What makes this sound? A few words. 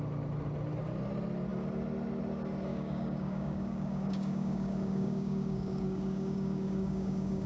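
lawn mower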